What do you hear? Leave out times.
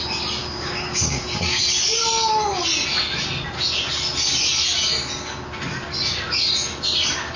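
Rustling and scraping of a small cardboard product box being handled and turned over, in short irregular bursts.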